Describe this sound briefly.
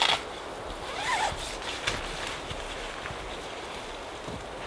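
A tent door zipper being run.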